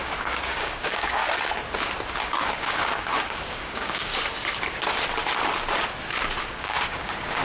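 Foil sheet-mask sachets crinkling and rustling as they are handled and shuffled, in a quiet, irregular string of short crackles.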